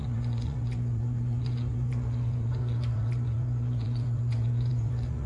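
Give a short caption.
Propeller airliner's engines and propellers running with a steady, unchanging low drone, heard inside the cabin, with light, irregular ticks on top.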